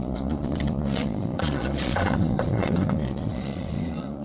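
Hands working the plastic headlight wiring connector behind a 2018 Honda Gold Wing's headlight assembly: rubbing and handling noise with a few light plastic clicks as the tab is pressed and the connector is pulled free, the loudest click about one and a half seconds in.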